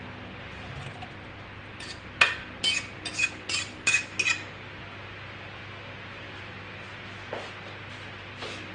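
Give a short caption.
A quick run of about seven sharp metallic clinks with a short ring.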